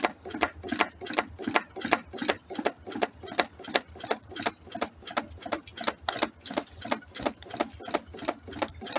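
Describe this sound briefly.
Home-built alpha Stirling engine running.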